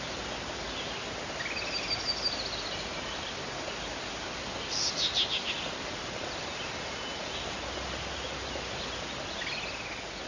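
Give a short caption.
Outdoor ambience of a steady high hiss with scattered short bird chirps and trills.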